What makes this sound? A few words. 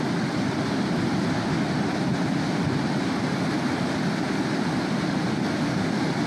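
dam spillway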